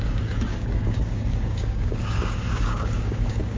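Sticky lint roller rolling over a shedding rabbit's fur: a faint, soft rustle in a few short strokes, with a few light ticks.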